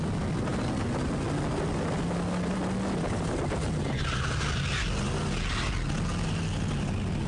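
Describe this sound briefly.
BriSCA Formula 1 stock car's V8 engine heard onboard, revving up and down as the car laps a short track.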